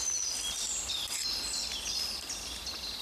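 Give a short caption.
Woodland songbirds chirping and singing, many short high notes overlapping, over a faint low hum.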